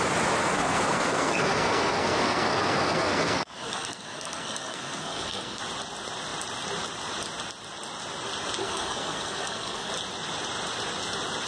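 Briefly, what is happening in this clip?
Heavy rain pouring, a loud steady hiss.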